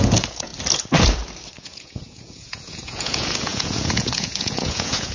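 Dead tree breaking at its part-cut base and falling into snow: a run of sharp cracks of splitting wood, the loudest and deepest about a second in, then a soft steady rushing as snow pours down from the branches.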